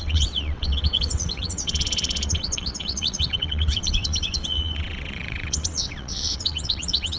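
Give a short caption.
Goldfinch hybrid singing: long phrases of fast twittering trills and chirps.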